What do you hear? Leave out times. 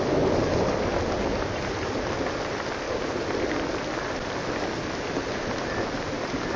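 Steady rain falling in a thunderstorm.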